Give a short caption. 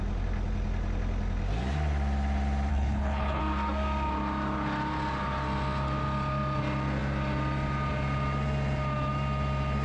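A large engine running at low speed.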